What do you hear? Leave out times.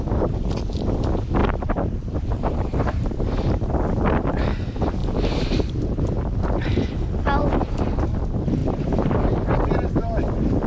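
Strong wind buffeting the microphone, a steady low rumble.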